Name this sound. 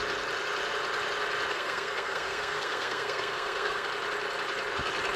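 milling machine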